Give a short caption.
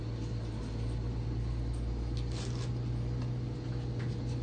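Plastic flower pots and plastic bottles being handled and set down on a table: a few scattered knocks and clicks over a low steady hum.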